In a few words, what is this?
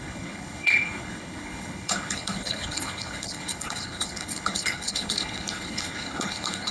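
spoon stirring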